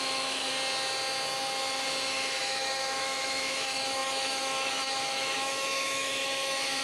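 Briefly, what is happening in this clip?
Parkside 20V cordless oscillating multitool running with a triangular sanding pad and coarse 60-grit sandpaper, sanding a pine board with a steady buzzing hum. A vacuum cleaner draws the dust away through a hose on the tool.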